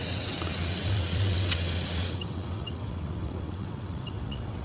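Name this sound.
nitrogen hiss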